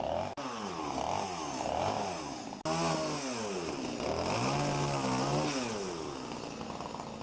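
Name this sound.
chainsaw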